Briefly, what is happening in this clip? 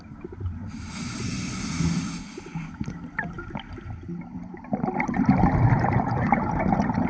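Scuba diver breathing through a regulator.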